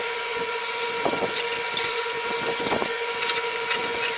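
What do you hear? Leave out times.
Hollow plastic toy parts knocking and clicking against each other at irregular moments as they are handled and fitted together, over a steady high-pitched hum.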